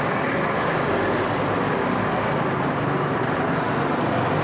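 Steady street traffic noise: motor vehicle engines running close by, with a low, even hum.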